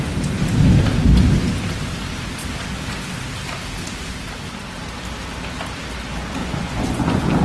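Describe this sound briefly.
Thunder rolling in several long, low rumbles over steady rain, with scattered drops ticking.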